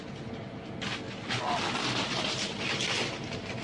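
A man climbing a slender tarap tree barefoot: irregular scraping against the bark and rustling, crackling leaves and twigs, starting about a second in and louder from then on.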